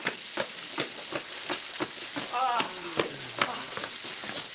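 Heavy rain pouring down: a dense, steady hiss with many sharp clicks of drops striking close by. There is a short vocal cry about two and a half seconds in.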